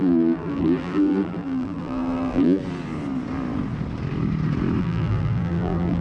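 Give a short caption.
Motocross dirt bike engine ridden hard around a track, its pitch climbing and falling over and over as the throttle is opened and chopped, with short drops in loudness between pulls.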